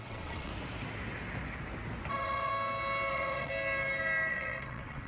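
A car going by on the street, then its horn sounding one steady two-note honk held for about two and a half seconds, a friendly honk at people waving from the roadside.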